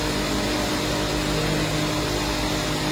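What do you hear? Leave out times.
Steady mechanical hum from a ventilation unit, with a constant low drone made of several fixed tones and an even hiss over it.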